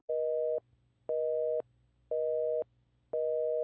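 Telephone busy signal: a steady two-tone beep, half a second on and half a second off, sounding four times.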